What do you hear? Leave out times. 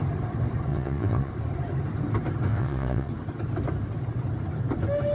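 Romney, Hythe and Dymchurch Railway miniature steam train running: a steady low rumble with scattered clicks of the wheels over the rail joints.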